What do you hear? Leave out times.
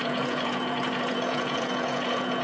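HP 7585B pen plotter drawing a field of small dots: its pen and carriage drive make a rapid, steady mechanical chatter over a constant hum.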